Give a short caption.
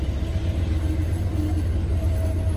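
Amtrak passenger coaches rolling past, a steady low rumble from the wheels and trucks on the rails.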